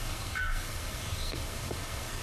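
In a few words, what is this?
bird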